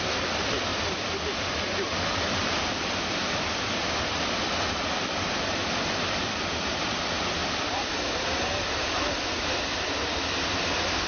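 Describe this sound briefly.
The Krimml Waterfalls, a 380-metre alpine waterfall, give a loud, steady rush of falling water.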